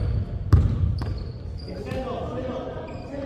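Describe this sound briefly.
A basketball bouncing repeatedly on a hardwood gym floor, with players' indistinct voices, all echoing in a large hall.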